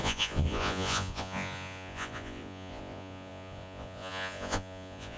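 Gamo Magnum GR .22 break-barrel spring-piston air rifle being cocked and loaded, its mainspring greased with Tune-In-A-Tube: several metallic clicks and clacks as the barrel is broken open and a pellet is seated. About four and a half seconds in comes a single sharp click as the barrel is snapped shut.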